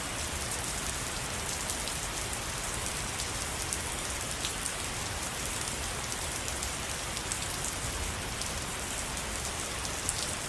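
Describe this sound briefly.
Steady rainfall: a dense patter of raindrops, with many single drops ticking through it.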